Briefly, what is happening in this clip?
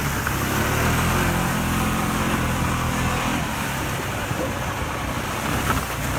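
Off-road vehicle's engine running steadily as it drives through waterlogged grass, with the rush of tyres and water spray.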